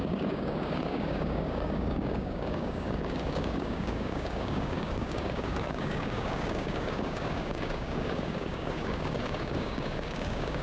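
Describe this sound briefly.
Many fireworks going off at once in a dense, continuous barrage of bangs and crackles.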